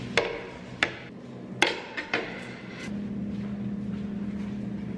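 Plates and a bowl being set down on a wooden table: about five sharp clinks and knocks in the first two and a half seconds, over a steady low hum.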